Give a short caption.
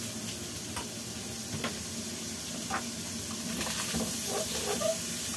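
Meat sizzling as it is stir-fried in a nonstick frying pan over a gas flame, with a steady hiss and a spatula clicking against the pan a few times.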